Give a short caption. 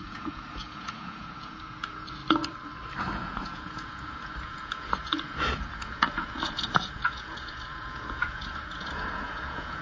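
Underwater sound picked up by a diver's camera: a steady whine running under scattered clicks and crackles.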